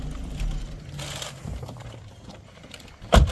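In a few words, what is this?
engine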